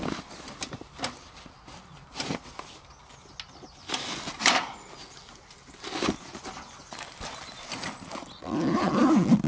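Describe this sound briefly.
Knocks and clanks of a stainless steel Atago firepit's bowl and grill being packed into a fabric carry bag, with cloth rustling.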